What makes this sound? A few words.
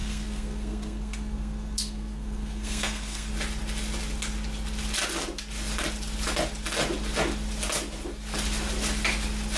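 bubble wrap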